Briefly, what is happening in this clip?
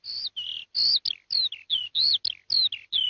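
Eurasian skylark singing: an unbroken, rapid stream of slurred, warbled whistles.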